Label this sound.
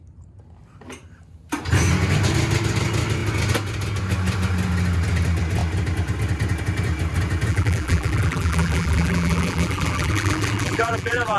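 snowmobile engine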